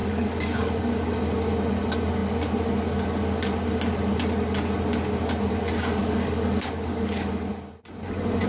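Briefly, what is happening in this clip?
A steady low mechanical hum.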